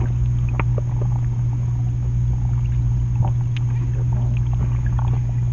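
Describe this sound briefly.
Underwater sound of a swimming pool picked up by a submerged phone: a steady low hum with scattered small clicks and crackles.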